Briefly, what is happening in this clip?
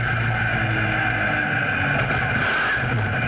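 Monster truck engine running loud and steady through a freestyle run, heard from a camera mounted on the truck's side.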